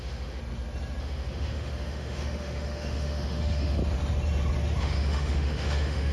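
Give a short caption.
Passenger coaches of a train rolling past, their wheels and trucks rumbling on the rails over a steady low drone.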